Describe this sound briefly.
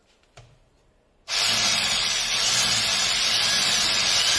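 Electric rotary hammer drill boring into a wall.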